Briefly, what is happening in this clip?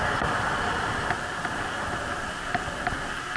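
Bicycle rolling along a rough asphalt lane.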